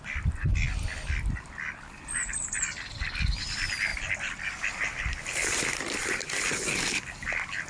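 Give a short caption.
A flock of mallards quacking and chattering on the water, many short calls overlapping without a break. Irregular low rumbles and thumps come and go underneath.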